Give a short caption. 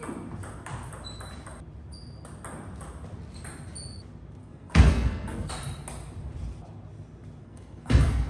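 Table tennis rallies.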